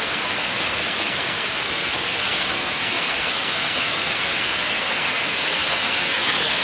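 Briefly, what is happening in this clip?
Steady hiss of rushing water from a mountain stream or waterfall, changing in tone abruptly a couple of times.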